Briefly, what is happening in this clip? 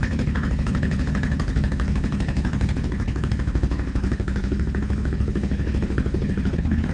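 ATV engine running steadily close to the microphone.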